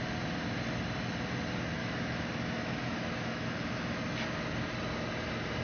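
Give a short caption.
Steady mechanical hum over an even background noise.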